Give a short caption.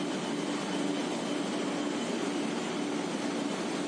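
Line of cotton waste opening machines running steadily while cotton cutting waste is fed through, their electric motors and chain-and-belt drives making a loud, even mechanical noise with a steady hum.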